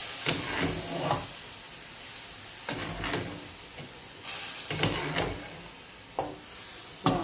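Wet pasta scooped from boiling water with a metal spider strainer and dropped into a hot frying pan: a steady sizzle, broken by splashes and clinks of the strainer on the pot and pan about once a second, several in quick succession near the end.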